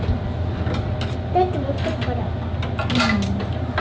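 A few light clicks and clinks of cutlery and utensils being taken out of an open dishwasher drawer, over a steady low hum, with brief bits of voice.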